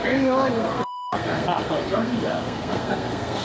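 Background chatter: several people's voices talking over one another, not close to the microphone. The sound drops out briefly just over half a second in.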